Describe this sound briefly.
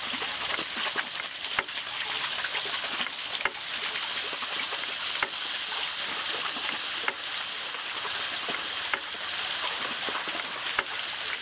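Sauce sizzling and bubbling in a frying pan over a wood fire: a steady hiss with many small pops and crackles.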